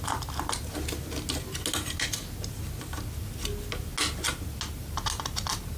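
Light, irregular clicks and scrapes of a screwdriver on a terminal screw of a plastic lampholder as a wire is tightened down and the wires are handled, with one sharper click about four seconds in.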